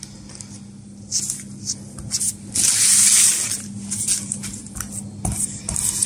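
Fork tines pressed along the edges of puff pastry on baking paper: a series of soft taps and scrapes with a short rustle of the paper about two and a half seconds in.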